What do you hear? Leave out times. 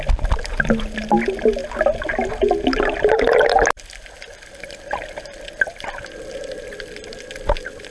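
Underwater water noise picked up by a GoPro in its waterproof housing while snorkeling: a steady muffled wash with faint ticks.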